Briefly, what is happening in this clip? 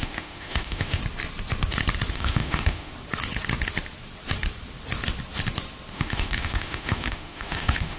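Small plastic party cups tapped, scratched and squeezed by fingers right at the microphone: a dense, rapid run of crisp plastic clicks and crackles with a few brief pauses.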